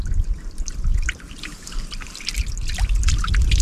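Water trickling and splashing, heard as many small scattered clicks over a low rumble.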